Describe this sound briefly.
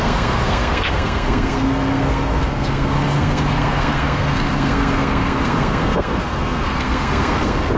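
Wind buffeting the action-camera microphone over road and traffic noise while riding a bike in city traffic.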